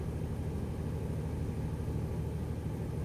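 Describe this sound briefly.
Detroit Diesel Series 60 engine of a 1999 Peterbilt 379 with straight pipes, running steadily and working hard under load up a long grade, heard from inside the cab.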